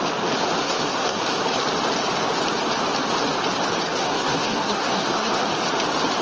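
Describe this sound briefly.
Small stream rushing steadily down a short rocky cascade.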